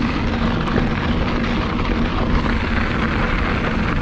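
Wind rushing over the camera's microphone and mountain bike tyres rumbling over a dirt fire road during a fast descent: a steady, loud rush.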